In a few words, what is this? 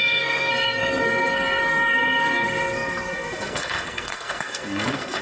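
table hockey game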